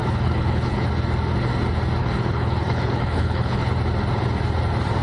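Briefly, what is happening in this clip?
Chizu Express HOT7000-series diesel railcar engine running steadily under load, a loud, even low drone heard from the driver's cab as the limited express runs on.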